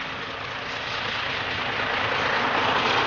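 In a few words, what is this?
steam train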